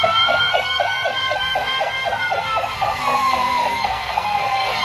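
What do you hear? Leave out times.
Several emergency-vehicle sirens sounding at once as a fire engine and an ambulance pass.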